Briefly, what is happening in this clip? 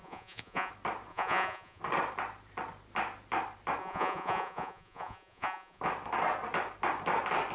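Dog chewing a clear plastic bottle: irregular crackling and crunching of the plastic in bursts, with a couple of short pauses.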